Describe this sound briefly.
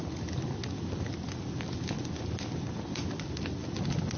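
Wood fire crackling in a fireplace: a low, steady rumble of flame with scattered sharp pops.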